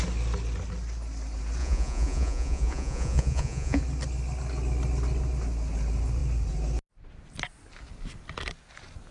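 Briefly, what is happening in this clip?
After a quieter opening, a truck driving along a rough, overgrown trail starts abruptly, heard from a camera mounted on the outside of the vehicle: a loud, steady low rumble of engine, tyres and wind with occasional small knocks.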